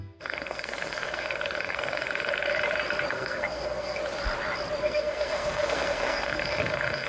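A chorus of frogs and chirping insects, starting about half a second in after the last guitar chord dies away: a steady trill with a regular chirp about two or three times a second.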